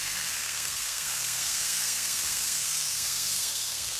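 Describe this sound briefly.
Ground beef smash burger patties with thin-sliced onions sizzling on a hot, oiled flat-top griddle as a burger press holds them flat: a steady hiss.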